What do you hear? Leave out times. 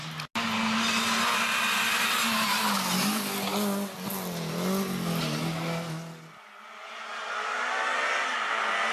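Renault Clio RS N3 rally car's four-cylinder engine driven hard, its revs rising and falling with gear changes and lifts through bends. There are several passes cut together.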